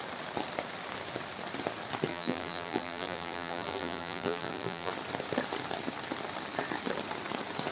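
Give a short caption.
Steady rain falling, a dense patter of drops on the ground and water.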